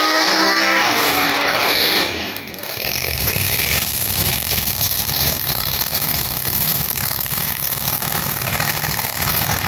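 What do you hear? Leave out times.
Drag racing car at full throttle pulling away down the strip, its engine changing pitch as it goes.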